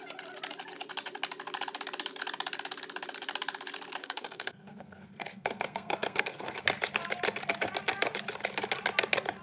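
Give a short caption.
Hand whisk beating egg yolks and sugar in a plastic bowl.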